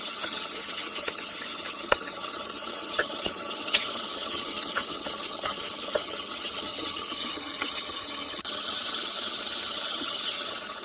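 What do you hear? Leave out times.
Chicken, bamboo shoots and red curry paste sizzling in oil in a frying pan while being stirred with a wooden spatula, which gives occasional light knocks against the pan.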